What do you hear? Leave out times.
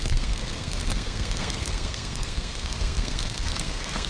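Wood campfire burning, crackling with many small irregular pops.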